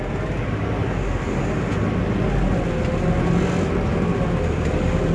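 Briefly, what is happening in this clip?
Onboard sound of a Scania K280UB compressed-natural-gas city bus driving: steady engine and road noise, the engine note rising and falling.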